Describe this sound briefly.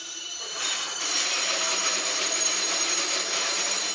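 Freight container train's wheels and brakes squealing and hissing as it rolls slowly to a stop.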